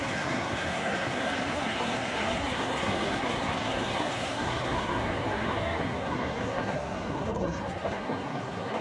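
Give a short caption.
Freight train of GE diesel-electric locomotives (C44-9W and ES44DC units, with an EMD GP50 trailing) pulling past under power: a steady mix of engine and rail noise that grows louder as the locomotives come alongside.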